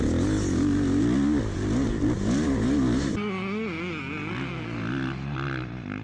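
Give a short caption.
Motocross bike engine revving up and down as the bike is ridden round a dirt track, heard close up from the bike itself. Four short, loud single-tone bleeps cut out the sound.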